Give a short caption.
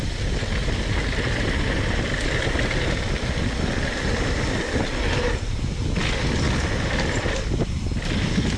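Steady wind noise buffeting the microphone of a mountain bike's onboard camera as the bike rolls fast down a dirt trail, with the knobby tyres rumbling over the dirt underneath.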